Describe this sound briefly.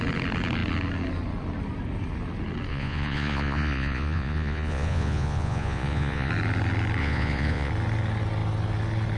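Loud truck engine running with a deep, steady drone.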